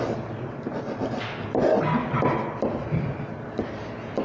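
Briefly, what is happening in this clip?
Marker pen writing on a whiteboard.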